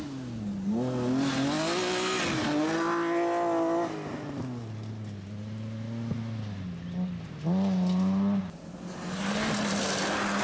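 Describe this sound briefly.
Rally cars passing one after another at full throttle on a gravel stage, their engines revving hard with the pitch rising and dropping through the gear changes, and gravel spraying under the tyres. Several loud passes come and go.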